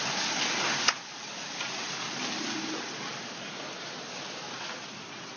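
Hail and rain coming down hard, a steady hiss. About a second in there is a sharp knock, and after it the hail goes on quieter and muffled, heard from inside the house.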